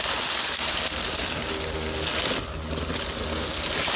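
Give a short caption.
TRX-4-clone RC crawler driving through dry fallen leaves.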